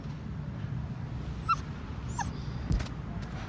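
Puppy giving two brief, high whimpers, with a sharp knock a little after two and a half seconds in.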